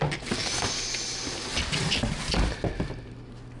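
A cardboard shoebox being opened and tissue paper rustling as shoes are unpacked, with a run of small knocks and crinkles from the handling. The loudest is a thump about two and a half seconds in.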